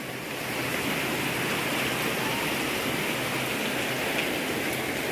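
Heavy rain pouring down steadily, a little louder from about half a second in. The storm's wind has died down, leaving only the rain.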